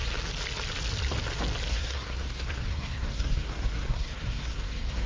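Patwah fish frying in hot oil in a cast-iron karahi over a wood fire: the oil sizzles steadily, an even bubbling hiss.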